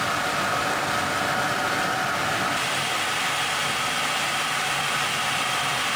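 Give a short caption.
Gas-fired ladle preheater running: its centrifugal combustion-air blower and burner make a loud, steady rushing noise with a faint hum of steady tones.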